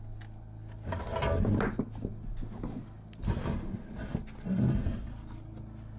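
Screwdriver prying the pressed-steel cab off a vintage Tonka toy truck's body: scraping and rattling metal that builds to a sharp crack about one and a half seconds in. A few clunks and knocks of the metal toy being handled follow.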